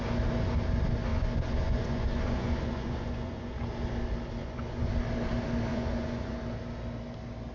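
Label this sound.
mechanical hum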